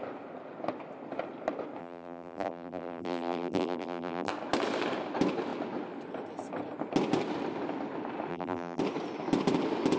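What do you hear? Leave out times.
Mass New Year's Eve fireworks and firecrackers going off all over a housing estate: a continuous crackle and rumble of many bangs near and far.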